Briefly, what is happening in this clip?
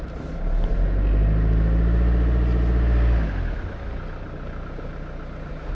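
Road traffic.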